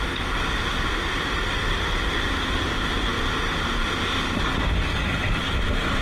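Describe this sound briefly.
Wind buffeting the microphone over a steady rushing noise.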